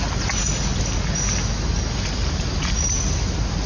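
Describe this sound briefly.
Outdoor forest ambience: a steady low rumble.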